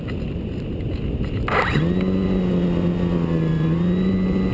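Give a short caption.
Wind rushing over the GoPro on a ParkZone Radian glider in flight, with scattered light clicks.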